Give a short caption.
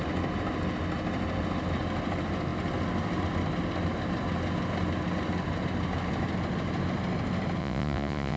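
Kubota DC-105X combine harvester's diesel engine running steadily while the machine cuts rice, with a faint high whine from its machinery.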